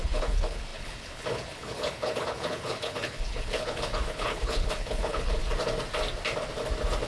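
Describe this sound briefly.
Hurricane rain falling, heavy drops tapping and pattering irregularly on a surface.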